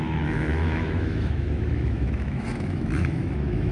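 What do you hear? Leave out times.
Motocross bike engines running hard on a dirt track, their pitch rising and falling with throttle and gear changes.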